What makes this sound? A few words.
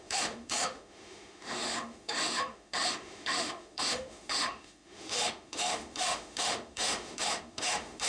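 metal file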